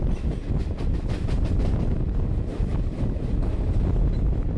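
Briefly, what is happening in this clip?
Goa Express passenger train running at speed, heard from an open coach door.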